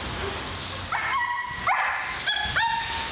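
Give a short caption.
German shepherd barking and giving high-pitched yelping cries while held on the leash, worked up against a decoy in protection training.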